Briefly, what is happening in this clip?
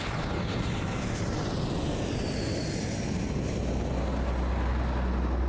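Jet airliners on landing approach passing low overhead one after another, their engine noise sweeping down and back up in pitch as each goes over.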